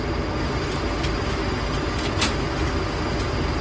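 Steady flight-deck noise of a Boeing 737-800 in descent, a constant rushing rumble, with a few faint short clicks, the sharpest about halfway through.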